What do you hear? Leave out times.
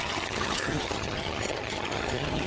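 Gravel bike tyres crunching and slipping over loose gravel on a steep climb.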